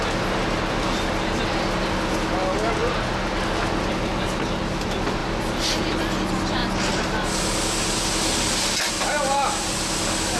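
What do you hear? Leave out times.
MCI 96A3 coach's diesel engine idling steadily, heard from inside the coach at the front.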